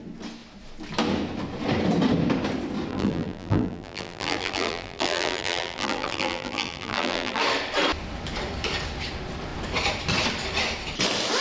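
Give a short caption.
Hand tools working on cast bathtubs: metal bars and scrapers scraping and knocking against a cured cultured-marble tub and its mold, with hard excess material chipping and breaking away in dense, irregular strokes.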